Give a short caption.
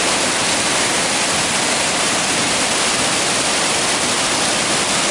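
Düden Waterfall's water rushing over the rocks in a steady, loud, even roar of white water.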